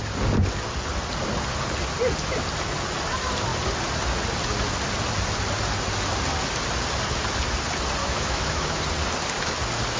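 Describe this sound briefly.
Heavy rain falling steadily on a concrete driveway, an even hiss.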